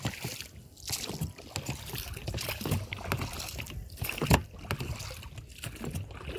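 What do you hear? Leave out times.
Inflatable rowboat being rowed.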